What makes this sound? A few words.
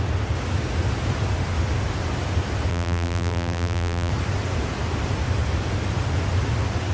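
stream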